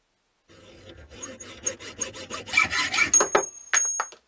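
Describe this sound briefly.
Hand hacksaw cutting a steel rod clamped in a bench vise.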